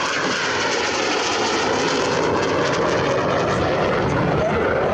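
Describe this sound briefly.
Aermacchi MB-339 jet trainers' Viper turbojet engines.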